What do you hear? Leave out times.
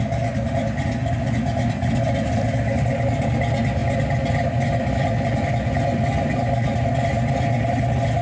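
1967 Ford Mustang's 306 Blueprint crate small-block V8 idling steadily and loudly through Tri-Y headers, an X-pipe and Flowmaster 40 series mufflers.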